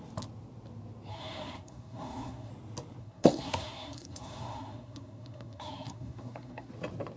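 Small metal clicks and scrapes of a slotted screwdriver prying at the wire-release slots of a wall outlet's push-in connectors, where the wires are stuck fast. There is one sharp click about three seconds in and a run of small ticks near the end, with hard breathing from the effort.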